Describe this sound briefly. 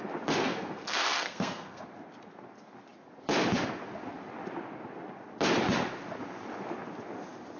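Bum 'Ogon, batareya!' 13-shot, 1.2-inch consumer firework cake firing: shells launching and bursting in the air one after another.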